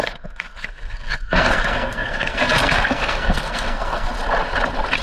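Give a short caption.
Dry, dead Mexican fan palm fronds and leaf bases crackling, snapping and scraping as they are cut and pulled away from the trunk, in a dense run of irregular crackles.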